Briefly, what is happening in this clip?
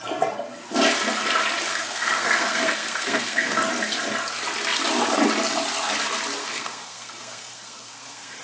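Crane Plumbing Saratoga tank toilet flushing.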